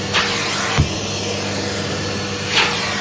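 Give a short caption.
Numatic Henry Xtra HVX200-22 cylinder vacuum running steadily with its suction relief valve open, its upholstery tool being worked over sofa fabric. The motor hums evenly, broken by five short bursts of noise as the nozzle moves across the cushion.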